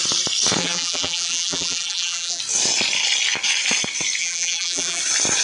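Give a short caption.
Whole pointed gourds (potol) frying in hot oil in a kadai: a steady sizzle with many small pops and crackles of spattering oil.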